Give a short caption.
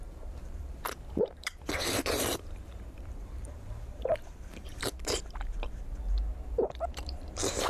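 Close-miked biting and chewing of a large piece of sauce-coated fried food, with wet mouth clicks throughout.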